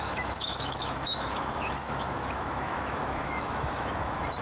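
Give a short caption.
Small birds chirping in short bursts, several times, over a steady background rush of noise that slowly fades.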